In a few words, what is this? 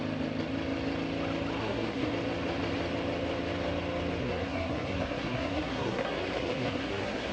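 diesel truck engine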